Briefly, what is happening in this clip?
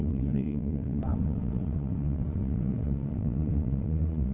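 Inside a jet airliner's cabin.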